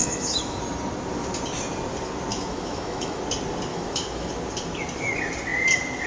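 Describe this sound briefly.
Common blackbird singing two phrases.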